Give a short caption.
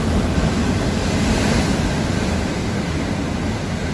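Rough sea: heavy surf breaking and churning over shoreline boulders, a continuous rumbling wash that swells louder and eases off a few times as sets come in.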